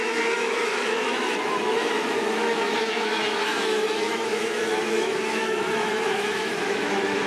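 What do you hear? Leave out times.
A pack of 600cc micro sprint cars racing, their high-revving motorcycle engines overlapping in a loud, wavering drone.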